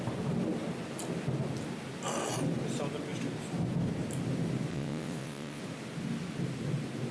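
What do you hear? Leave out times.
Steady rain.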